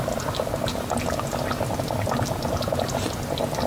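Celery and chicken stew (khoresht karafs) simmering in a stainless steel pot, its bubbles popping in small, irregular pops over a soft hiss.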